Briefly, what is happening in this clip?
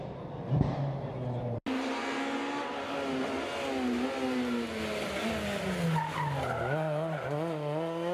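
Rally cars on a tarmac stage passing one after another, their engines revving hard, the pitch dropping and climbing again and again as they brake and accelerate through hairpins, with some tyre squeal.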